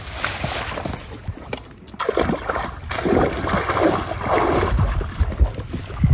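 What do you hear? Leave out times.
Footsteps wading through a shallow, muddy water channel: irregular sloshing and splashing.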